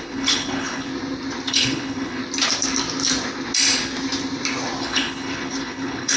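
Close-up wet eating sounds of fufu and egusi soup eaten by hand: scattered smacks and squelches of chewing and of soft dough being pinched and pressed, the sharpest about three and a half seconds in, over a faint steady hum.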